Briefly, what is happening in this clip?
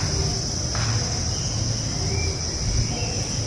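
Steady high-pitched chorus of rainforest insects.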